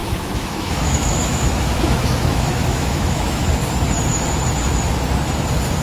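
Outdoor background noise: a steady hiss with a low rumble that grows stronger about half a second in, and a faint, thin, high tone coming and going.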